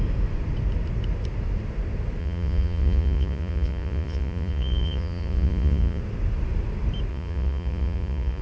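Steady low outdoor rumble, with faint clicks as a LiPo battery checker is plugged onto a battery lead and a short faint beep from the checker about four and a half seconds in.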